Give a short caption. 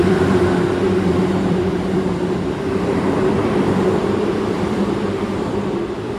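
Seibu 2000-series and 20000-series electric commuter trains passing through a station at speed.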